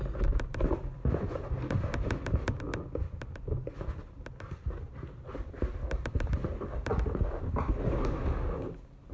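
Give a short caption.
Thin plastic cover crinkling and rustling close up as it is fitted over a glass bowl, with small taps and knocks against the bowl and counter.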